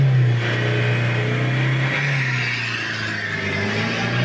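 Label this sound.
diesel engine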